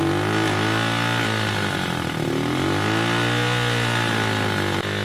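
The off-road go-kart's small four-stroke engine running just after starting, its speed sagging and rising slowly a couple of times rather than holding a steady idle.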